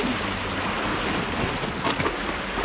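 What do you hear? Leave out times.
Steady wash of sea waves on a rocky shore.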